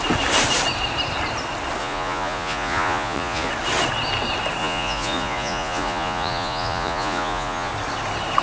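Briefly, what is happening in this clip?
Lakeside ambience: a steady rush of wind and water.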